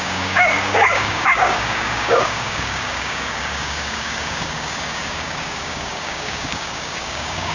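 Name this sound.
dog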